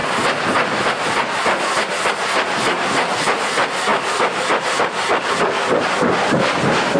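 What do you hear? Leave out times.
GWR Hall class 4-6-0 No. 4953 Pitchford Hall, a two-cylinder steam locomotive, working under steam with sharp, rhythmic exhaust beats.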